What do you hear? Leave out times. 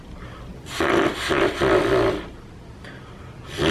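A man blowing raspberries into a baby's neck in short spells.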